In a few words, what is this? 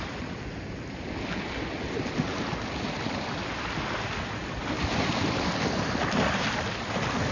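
ocean waves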